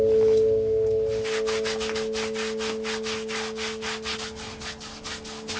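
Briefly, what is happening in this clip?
A sustained drone of several steady held tones runs throughout.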